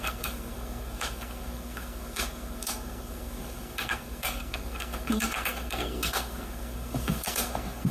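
Fingers tapping out a text message on a phone: light, irregular clicks, singly and in quick little clusters, over a faint steady room hum.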